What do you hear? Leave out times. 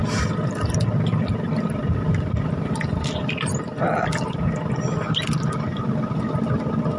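Water sloshing and dripping around a small wooden fishing boat, with a few light knocks.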